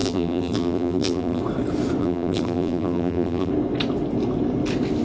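Chewing a crunchy packaged duck foot, with irregular short crunching clicks as cartilage and small bones break between the teeth.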